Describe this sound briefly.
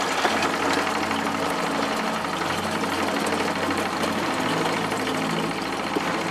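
Engine-driven borehole pump running with a steady mechanical knock, its rod working up and down while water pours out of the outlet pipe.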